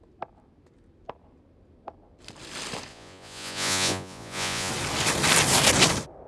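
Footsteps, sharp taps about one a second, then a loud crackling, rustling noise that swells and fades for about four seconds and cuts off suddenly.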